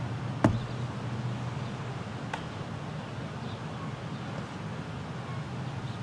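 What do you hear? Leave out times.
A steady low hum over outdoor background noise.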